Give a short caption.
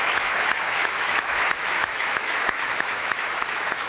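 Audience applauding: a dense clatter of many hands clapping that slowly grows a little quieter.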